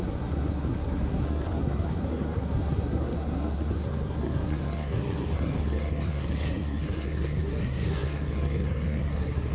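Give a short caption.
Engine of the boat that pushes the old ferry, running steadily under load with a loud low drone, over the rush of water along the hull. Gusts of wind hit the microphone now and then.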